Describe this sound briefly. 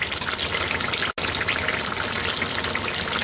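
Olive oil bubbling and sizzling with many small pops in a cast-iron skillet as chicken gizzards simmer for ajillo.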